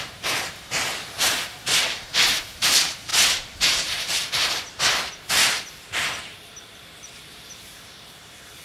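Steam locomotive C12 66 chuffing as it works away from a station, about two sharp exhaust beats a second. The chuffing stops abruptly about six and a half seconds in, leaving a faint hiss.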